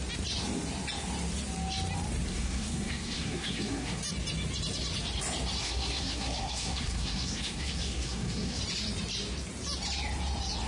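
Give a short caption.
A flock of zebra finches chirping.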